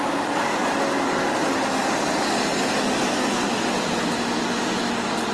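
Red London double-decker bus driving past on a city street, its diesel engine giving a steady hum under a constant wash of road and traffic noise.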